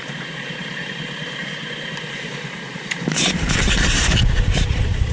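Off-road vehicle's engine revving hard as it climbs through deep mud, wheels spinning and throwing mud, loud from about three and a half seconds in; before that only a faint steady background.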